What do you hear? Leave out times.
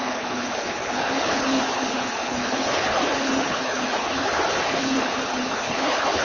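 Concept2 SkiErg's air-resistance flywheel fan whirring as the handles are pulled down in repeated strokes.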